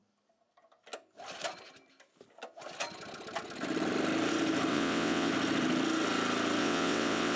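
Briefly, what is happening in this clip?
Portable generator's small engine starting: a few short cranking sounds.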